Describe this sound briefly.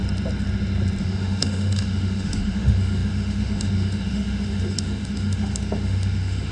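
Underwater ambience heard through an action camera's waterproof housing: a steady low hum with scattered faint clicks and crackles.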